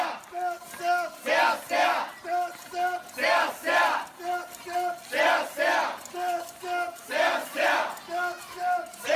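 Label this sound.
crowd chanting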